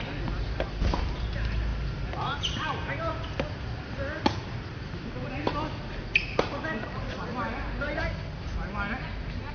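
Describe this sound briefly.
Tennis balls struck by racquets and bouncing on a hard court: single sharp pops at irregular intervals through the rally, with voices in the background.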